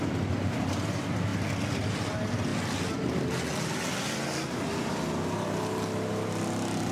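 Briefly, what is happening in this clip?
Engines of several hobby stock race cars running on a dirt oval, their pitch rising and falling as they rev and pass.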